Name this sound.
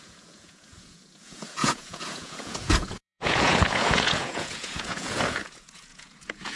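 snow crunching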